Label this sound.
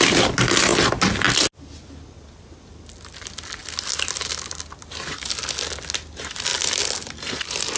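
slime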